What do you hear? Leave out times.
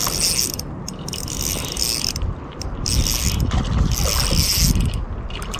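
Spinning fishing reel being cranked to bring in a hooked trout, a mechanical whirring of the reel turning.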